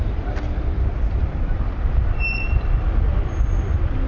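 Low, steady rumble of a slow-moving car convoy's engines and road traffic. About two and a half seconds in, a short high-pitched tone sounds for about half a second.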